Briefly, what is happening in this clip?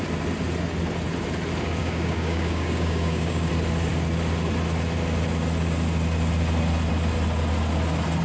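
Kubota combine harvester running steadily while cutting and threshing rice: a constant low diesel engine hum with the machinery noise over it.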